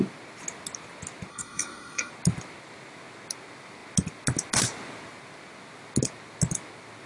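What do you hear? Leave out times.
Computer keyboard being typed on slowly.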